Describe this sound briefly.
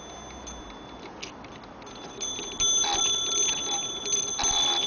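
Antique French striking clock movement, out of its case: sharp mechanical clicks first.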